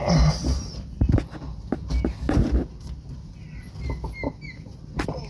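Aseel rooster moving about on a floor of loose stones and gravel: a scatter of sharp clicks and scuffs from its feet, mostly in the first half. A few faint, short, high chirps come about two-thirds of the way in.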